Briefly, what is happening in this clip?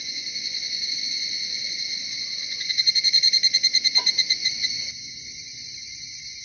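Evening insect chorus: a steady high-pitched trilling throughout.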